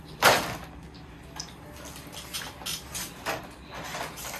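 Packaging of a trading-card collection box being handled: one brief, loud scraping rustle about half a second in, then faint scattered rustles and small clicks.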